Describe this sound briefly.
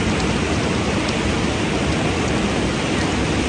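Hot spring water pouring steadily into a rock pool, a constant rushing splash with faint drips and ticks scattered through it.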